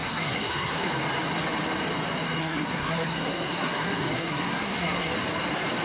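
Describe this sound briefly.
Wagons of a container freight train rolling past on the rails, a steady loud run of wheel and rail noise.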